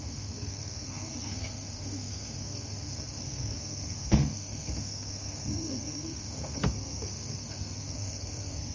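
Insects chirring steadily at a high pitch, with two soft knocks about halfway through and again a couple of seconds later.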